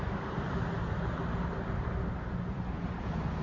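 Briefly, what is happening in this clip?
LiuGong crawler bulldozer's diesel engine running steadily as the dozer crawls onto a lowboy trailer.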